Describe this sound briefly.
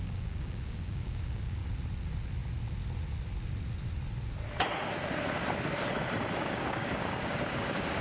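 Aerobatic biplane's engine and propeller running steadily, with rushing air, heard from the cockpit.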